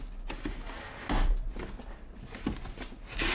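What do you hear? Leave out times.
Cardboard of a beer advent calendar being torn open and rustled as a bottle is taken out.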